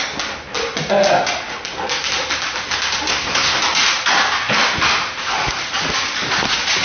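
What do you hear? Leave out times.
A pet dog making excited noises as a man plays with it, with voices and frequent short clicks and knocks of movement around it.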